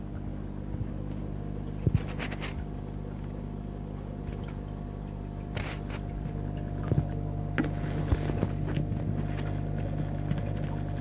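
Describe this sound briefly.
Steady electrical hum of running aquarium pumps, with a faint hiss of water movement.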